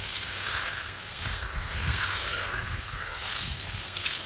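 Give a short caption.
A brush scrubbing a soapy mesh wheel and tyre, with scattered scratching and clicks.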